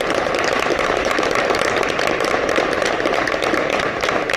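Audience applauding, a dense run of hand claps with some sharp ones close by.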